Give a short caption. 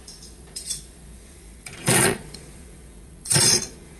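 Ceramic mugs, plates and metal spoons clinking and knocking against each other and the wire racks as a countertop dishwasher is loaded.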